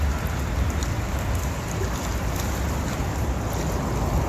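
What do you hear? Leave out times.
Outdoor shoreline ambience: a low rumble of wind buffeting the microphone over a steady wash of noise, with faint scattered ticks.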